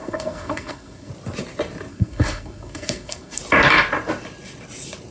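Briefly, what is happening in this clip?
A deck of cards being shuffled by hand: soft scattered clicks and flicks of the cards.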